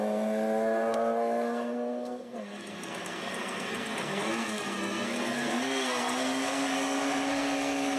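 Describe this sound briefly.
Slalom race car, a small hatchback, with its engine revving hard as it threads the cones: the pitch climbs and drops again and again as the driver lifts off and changes gear.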